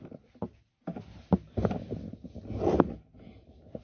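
Several light knocks and clicks over faint rustling.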